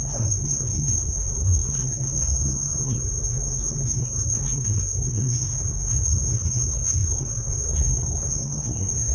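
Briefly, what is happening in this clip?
A chorus of night crickets trilling in one steady, continuous high-pitched drone, over a low steady rumble.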